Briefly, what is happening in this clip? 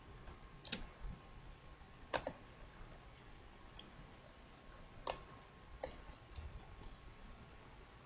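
Scattered, irregular sharp clicks.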